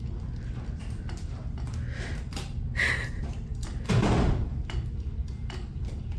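A single loud thump about four seconds in, with a smaller knock about a second before it and faint scattered clicks over a steady low hum.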